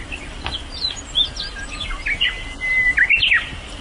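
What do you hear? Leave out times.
A small songbird singing faintly in two short phrases of quick chirps and whistles.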